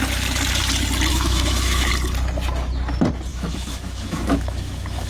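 Water poured from a bucket down a pipe into a metal dustbin of quicklime and sand, feeding the water to the bottom of the mix for slaking; the pouring stops about two seconds in. A sharp knock follows about a second later, then a softer one.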